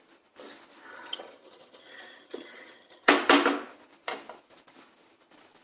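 Wooden spatula stirring thick dal in a nonstick kadai with soft scraping, then two sharp knocks of the spatula against the pan a little under three and a half seconds in, and a lighter knock just after as it is laid down on the rim.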